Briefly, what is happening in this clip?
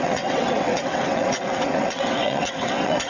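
A metal spatula and masher scraping and knocking on a large flat griddle while pav bhaji is mashed.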